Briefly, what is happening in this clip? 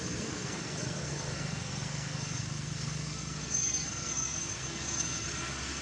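Steady low background rumble of outdoor ambient noise.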